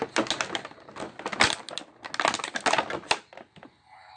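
Thin clear plastic blister packaging crackling and clicking as it is pressed and worked down over a plastic toy van, in quick uneven bursts that die away about three and a half seconds in.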